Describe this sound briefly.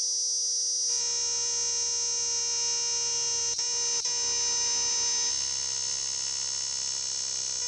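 Cicada singing.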